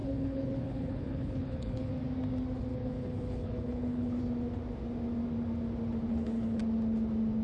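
Cabin noise inside the Shanghai Transrapid maglev train: a steady low rumble with a hum that slowly falls in pitch as the train slows on its approach to the airport station.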